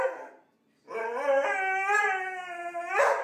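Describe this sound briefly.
Dog howling back at being scolded.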